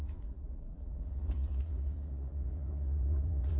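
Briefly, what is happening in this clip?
Manual-shift car's engine heard from inside the cabin.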